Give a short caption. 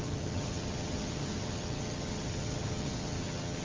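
Steady hiss with a low electrical hum and nothing else: the background noise of a recording without sound.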